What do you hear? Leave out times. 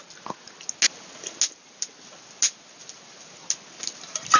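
A man drinking from a mug.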